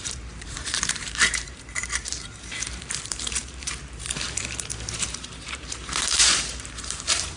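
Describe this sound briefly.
Clear plastic bear-shaped slime container being handled and opened.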